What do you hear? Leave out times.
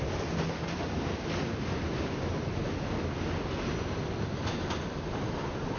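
New York City Subway G train running into the station and past along the platform track, its wheels rumbling and clacking on the rails.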